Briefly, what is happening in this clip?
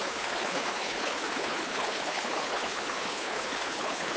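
River water rushing over boulders and small waterfalls, a steady, unbroken rush of white water.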